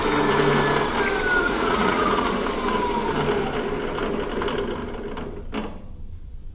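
PM-728VT milling machine spindle slowing down as its speed control is turned down: its whine falls steadily in pitch and fades until the spindle stops about five seconds in. A single click follows.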